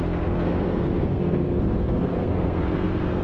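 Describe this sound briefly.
Motorbike engine running steadily while riding, its note dipping briefly a few times, over rushing wind on the microphone.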